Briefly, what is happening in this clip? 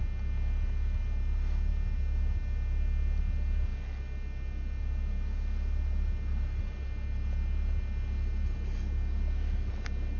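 Steady low rumble of a vehicle driving slowly over a rough dirt road, heard from inside the cab, with a couple of faint knocks.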